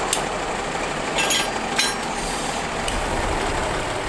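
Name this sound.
train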